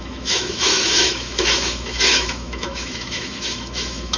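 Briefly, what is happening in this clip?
A utensil stirring and scraping in a stainless steel stock pot.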